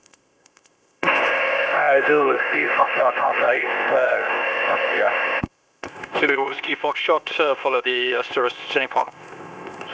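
Air traffic radio voice transmissions heard through the aircraft's radio audio: two calls back to back, thin-sounding and starting and stopping abruptly, the first with a steady whine under the voice. Before the first call there is only a faint hum.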